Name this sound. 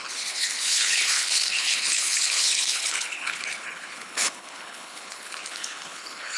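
wrapper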